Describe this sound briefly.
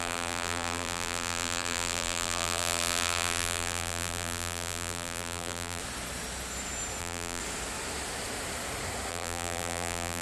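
Steady road traffic and engine noise.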